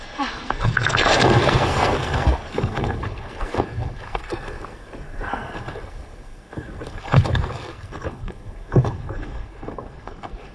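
A swimmer slides off a paddleboard into lake water with a loud splash about a second in. Water then laps against the board, with scattered smaller splashes from her kicking as she swims.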